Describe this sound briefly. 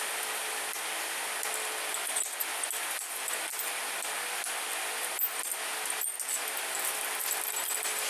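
Irregular light metallic clicks and clinks of a hand tool unscrewing the case bolts of a KTM RFS engine's aluminium crankcase, over a faint steady hum.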